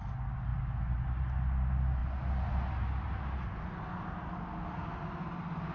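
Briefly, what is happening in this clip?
Road traffic.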